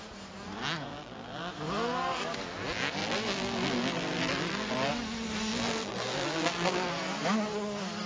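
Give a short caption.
Two-stroke motocross bikes racing, their engines revving up and down through the gears, with several engines' rises and falls overlapping.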